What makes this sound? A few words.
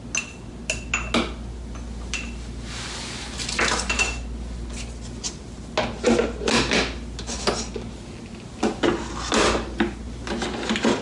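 kitchen utensils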